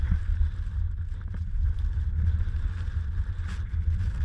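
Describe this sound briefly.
Wind rushing over an arm-held camera's microphone during a fast descent through deep powder snow, with a steady hiss of the snow under the rider.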